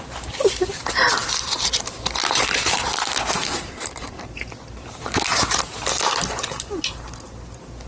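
Dum Dums lollipop wrapper crinkling as it is handled close to the microphone, in three short crackly bouts.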